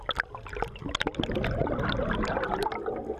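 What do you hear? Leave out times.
Scuba diver's regulator exhaust bubbling underwater.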